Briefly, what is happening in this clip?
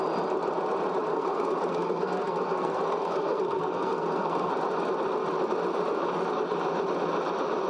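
Cine film projector running, a steady mechanical whirring clatter from the film transport.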